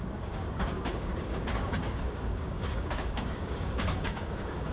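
Mocanița Huțulca narrow-gauge steam train running along the track: a steady low rumble with irregular clattering clicks from the wheels.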